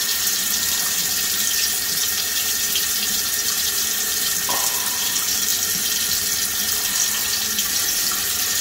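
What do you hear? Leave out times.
Water running steadily from a tap or shower, a constant hiss.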